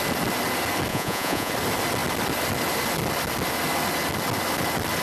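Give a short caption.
Steady aircraft engine and rotor drone heard from on board, with a constant high whine.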